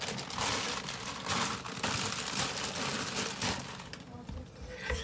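Plastic bag of chopped kale crinkling as it is handled, with a few sharper crackles, for the first few seconds. A dull knock comes near the end.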